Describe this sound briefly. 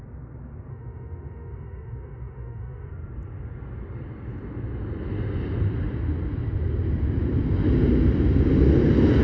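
Airbus A319 jet engines.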